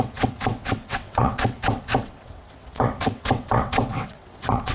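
Kitchen knife finely mincing garlic chives on a cutting board: quick, regular chops about five a second, with a short pause about halfway through.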